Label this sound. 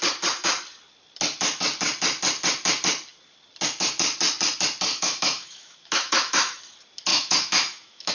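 clicks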